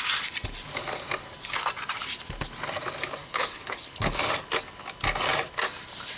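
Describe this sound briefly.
Paper and chipboard being handled on a cutting mat: rustling, sliding and pressing of paper panels.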